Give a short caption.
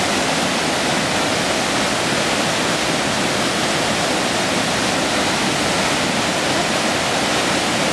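River water pouring steadily over a low rock step into a small cascade, a constant rushing of white water.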